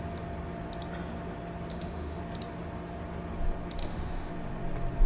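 Computer mouse button clicking about half a dozen times, several clicks heard as quick press-and-release pairs, over a faint steady hum. About two-thirds of the way in, a low rumble rises under the clicks.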